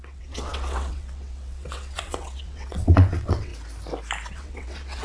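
Close-up chewing of a mouthful of flatbread dipped in sauce: a run of short wet mouth clicks and smacks, with a short low hum about halfway through.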